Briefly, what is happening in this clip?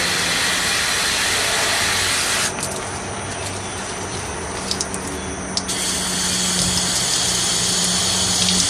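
Water spraying from a garden hose nozzle.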